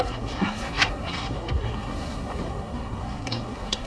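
Steady low hum inside a car cabin, with a few faint short clicks and handling sounds as two people drink from plastic soda bottles.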